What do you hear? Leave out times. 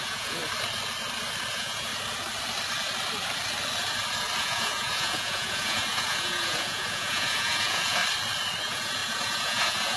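Chainsaw running and cutting into the trunk of a fallen tree.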